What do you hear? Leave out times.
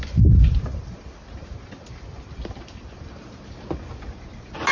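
Plastic solar panel cable connectors being snapped into four-to-one branch connectors.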